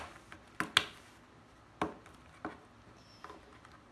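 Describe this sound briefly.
A small cardboard toy blind box being handled on a tabletop: a handful of sharp taps and clicks from the box and fingernails.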